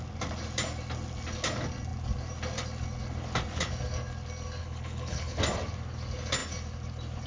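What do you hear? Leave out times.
Dodge 24-valve Cummins inline-six diesel running steadily at low revs while towing a dump trailer with its bed raised. Scattered sharp clicks and crunches of gravel sound over it.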